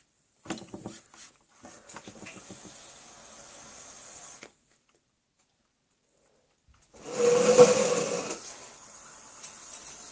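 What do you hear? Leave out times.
Mechanical mod vape firing a dual nano-coil build at 0.47 ohms on a Nimbus atomizer.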